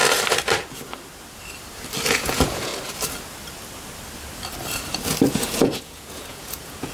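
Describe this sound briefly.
A stone slab crushing a pomegranate half on paper.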